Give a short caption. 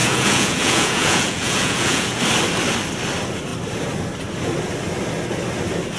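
Spot-free rinse water from a D&S 5000 in-bay automatic car wash spraying onto the car, heard from inside the cabin as a dense hiss that swells and fades in pulses as the spray sweeps over, over a steady low hum.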